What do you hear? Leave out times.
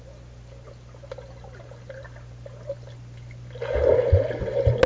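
Muffled sound picked up by a waterproof action camera underwater in a swimming pool.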